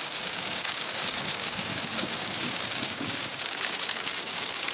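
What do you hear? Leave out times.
A hailstorm: hail and rain pelting down in a dense clatter of countless small hits.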